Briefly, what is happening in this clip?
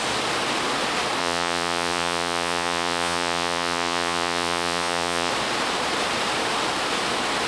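Steady, even rushing noise at a constant level, like air or machinery running.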